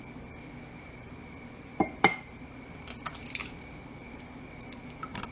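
An egg knocked twice sharply against the rim of a glass jar to crack it, about one and a half seconds in, followed by a few faint clicks as the shell halves are handled to separate the yolk.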